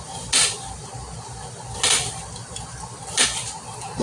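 Kitchen knife cutting through a cucumber onto a cutting board: three sharp knocks about a second and a half apart.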